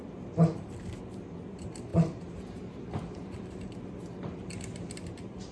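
Small metal clicks as a needle valve is screwed into an old Robin carburetor, with two short, low knocks about a second and a half apart over a steady low hum.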